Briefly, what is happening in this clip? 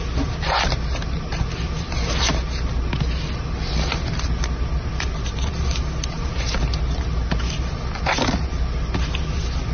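Vinyl LP records in clear plastic sleeves being flipped through one by one.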